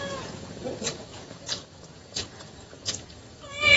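A house cat meowing: the falling tail of one meow at the start, then a louder, longer meow that drops in pitch near the end. In between, a few light clicks of chopsticks against bowls and soft chewing.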